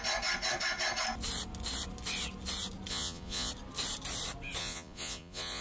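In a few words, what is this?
file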